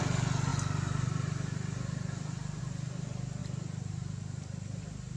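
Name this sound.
vehicle engine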